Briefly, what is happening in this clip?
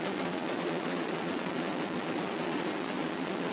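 Steady, loud rushing hum of a stalled subway train standing at the platform with its on-board equipment running. No train movement, no braking and no doors.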